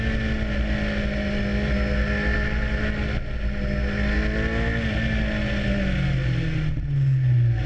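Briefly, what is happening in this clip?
BMW S1000R's inline-four engine heard from onboard: it pulls at steady revs.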